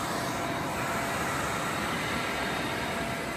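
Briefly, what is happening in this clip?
Dyno cooling fan blowing air: a steady, loud rushing noise with a faint steady whine running through it.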